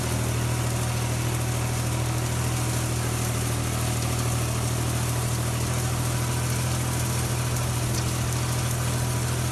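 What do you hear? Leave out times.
International Harvester 485 tractor's diesel engine running at a steady speed under load, driving a Hesston 3710 hay tedder through its PTO shaft.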